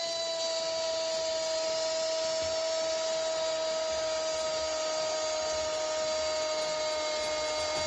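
A Spanish-language TV football commentator's long, drawn-out goal cry ("Gooool"), one shout held at a steady high pitch that sags only slightly, over stadium crowd noise.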